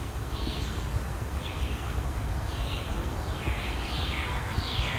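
Dry-erase marker squeaking across a whiteboard while writing, a string of short strokes that each slide down in pitch, over a low steady background rumble.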